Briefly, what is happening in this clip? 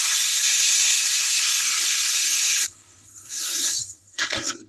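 Kitchen tap running water into a glass jar of green olives, lemon slices and coarse salt, topping it up as brine for curing the olives.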